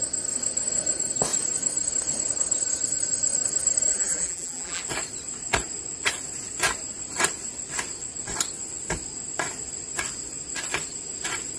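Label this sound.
hoe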